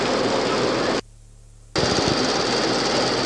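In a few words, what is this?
machine noise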